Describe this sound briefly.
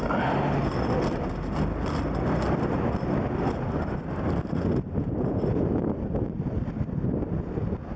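A car driving through town: steady engine and road noise, swelling and easing as it moves off and picks up speed, with wind buffeting the microphone.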